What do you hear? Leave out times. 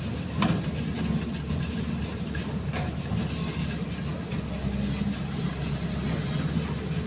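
JCB crawler excavator's diesel engine running steadily under load as it digs and swings sand.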